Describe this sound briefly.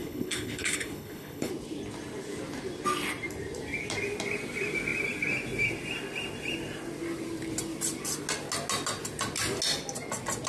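Steel spoon beating eggs and yogurt in a stainless steel bowl.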